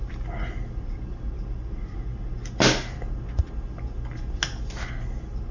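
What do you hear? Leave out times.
Bagged-and-boarded comic books being handled and laid on a table.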